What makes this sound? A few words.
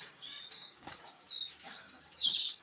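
canary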